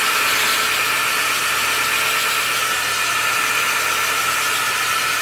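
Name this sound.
hair dryer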